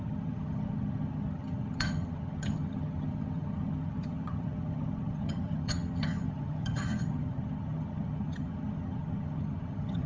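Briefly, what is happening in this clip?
Metal spoon clinking and scraping against a plate while eating, a few sharp clinks spread through.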